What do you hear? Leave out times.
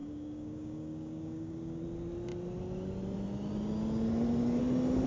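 Honda CB600F Hornet's inline-four engine under way with wind rushing over the microphone.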